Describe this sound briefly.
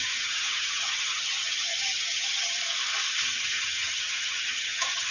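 Mutton frying and sizzling in a pan while it is stirred, with a steady hiss and scraping strokes.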